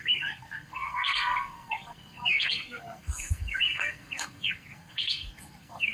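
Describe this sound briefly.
Forest birds chirping: quick runs of short, high notes repeating throughout, with a few lower calls mixed in.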